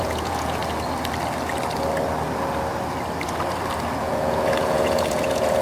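A motor running steadily, its whine wavering slightly in pitch, over a low hum.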